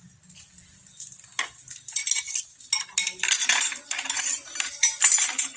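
Kitchen utensils and dishes clattering and clinking: a run of sharp knocks and scrapes that grows busier and louder toward the middle, then dies away near the end.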